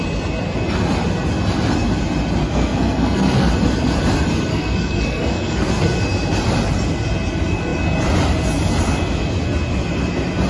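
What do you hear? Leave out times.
Freight train of autorack cars rolling past at close range: a steady rumble of wheels on rail with occasional faint knocks, and a thin steady high tone above it.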